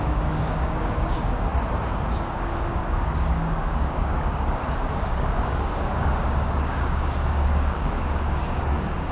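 Steady low outdoor rumble of city traffic, with faint ticks about once a second.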